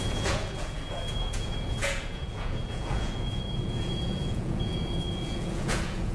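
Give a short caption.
Typhoon wind and heavy seas against a cargo ship, heard from its bridge: a dense, steady rumbling roar of wind and water.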